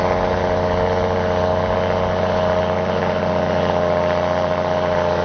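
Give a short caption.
Heavy earthmoving machine's diesel engine running steadily.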